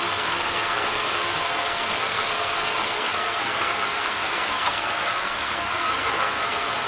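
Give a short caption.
Steady rush of water in an eel-farm tank over a faint steady machine hum, with a few short splashes as the eels churn around the feed.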